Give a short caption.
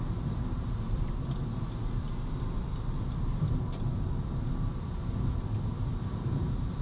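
Honda Civic cruising at highway speed on a light throttle, heard from inside the cabin: a steady low engine and tyre-on-road rumble with no change in pace.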